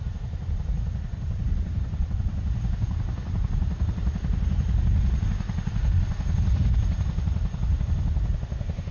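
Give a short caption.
RAF Boeing Chinook twin-rotor helicopter running on the ground with both rotors turning: a steady low, pulsing rotor beat with a faint high turbine whine above it.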